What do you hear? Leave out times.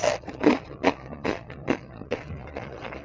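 A person biting and chewing crispy snacks: a long run of short, sharp crunches, one after another, with softer chewing between them.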